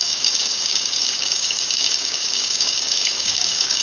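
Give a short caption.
Underwater ambience picked up through a camera's waterproof housing: a steady, dense crackling hiss of the sea.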